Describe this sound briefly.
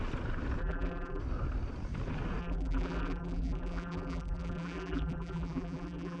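A mountain bike descending a dirt freeride trail, picked up by a GoPro on the rider: a steady rush of wind and trail noise that drops out briefly a few times.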